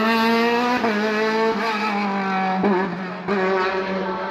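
Open-cockpit sports prototype race car's engine at high revs as it drives away up the hill course. Its note steps down sharply about a second in and again around three seconds in, as it shifts up through the gears.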